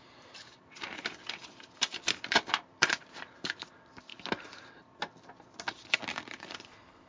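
Handling of plastic Lego pieces and a paper instruction booklet: an irregular run of light clicks, taps and paper rustles, busiest in the middle and tailing off near the end.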